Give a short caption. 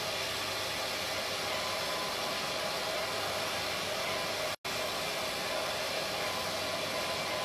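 Steady, loud shipyard machinery noise: a constant rushing hiss over a low hum.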